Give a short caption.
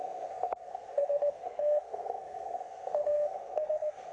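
Morse code (CW) received on a Hendricks PFR-3A QRP transceiver: keyed beeps, short and long, around 500–600 Hz over a narrow band of receiver hiss. The tone's pitch shifts a little between stretches as the signal changes.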